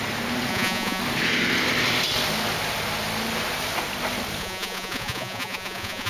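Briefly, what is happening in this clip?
Jeep Wrangler engine running as the Jeeps wade through a shallow creek, with water sloshing around the wheels.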